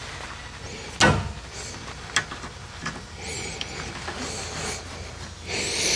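Metal clinks of tools and bolts at a truck's rear brake caliper while its bolts are threaded back in: one sharp clink about a second in, a lighter one a second later, then soft rustling.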